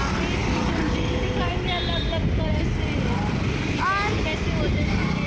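Steady road and wind rumble from riding on a moving motorbike in traffic, with short snatches of voices over it.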